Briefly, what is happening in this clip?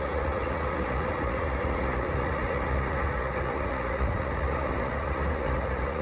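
Seljalandsfoss, a waterfall of about 60 m, pouring down, heard from just behind its falling curtain: a steady, loud rush of water that does not let up.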